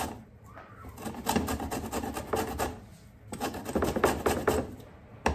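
Orange peel being grated on a flat handheld grater: runs of quick rasping strokes with brief pauses in between.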